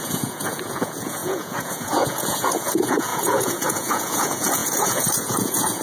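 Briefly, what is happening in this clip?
Two dogs playing and chasing on grass.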